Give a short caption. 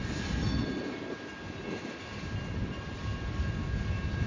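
Freight train rolling past: railcar wheels rumbling and clattering on the rails in uneven waves, with a thin steady squeal from the wheels held throughout.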